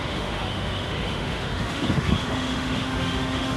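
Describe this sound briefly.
Heavy dump truck's diesel engine running as the truck tips and spreads its load of dirt and rock.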